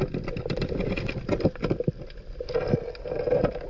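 Underwater noise picked up by a diving camera: a steady low rumble of moving water with many irregular knocks and clicks, as the diver swims with a red-spotted grouper (kijihata) struck on the end of his spear.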